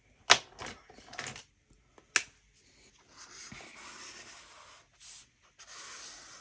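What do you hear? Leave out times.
A few sharp clicks of Crayola felt-tip markers being capped, uncapped and handled.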